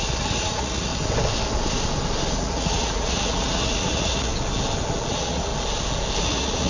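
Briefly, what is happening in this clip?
Motorboat engine running steadily under way, a dense low rumble.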